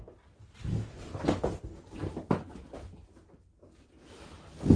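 Handling noises as plastic graded-comic slabs are moved about: a series of short knocks and rustles, then a louder low thump near the end.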